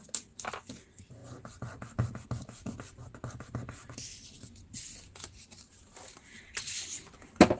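Washi tape and a strip of book-page paper being handled and pressed down by hand: soft rustles and small crackles, with two longer rasps, one about five seconds in and one near the end.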